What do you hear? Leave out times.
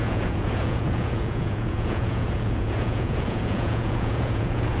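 BMW K1200R's inline-four engine running steadily at road speed under heavy wind rush over the microphone.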